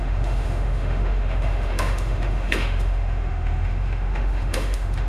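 A steady low, engine-like rumble, with a few sharp knocks about one and a half, two and a half and four and a half seconds in.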